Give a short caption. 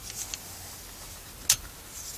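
Small plastic clicks and rattles of a USB flash drive being handled and pushed into the front USB port of a Jameson JS-8400 car stereo.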